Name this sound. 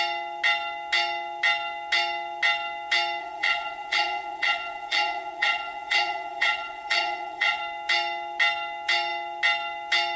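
church bell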